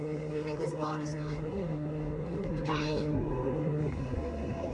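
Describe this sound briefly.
Boat engine running with a steady, even hum.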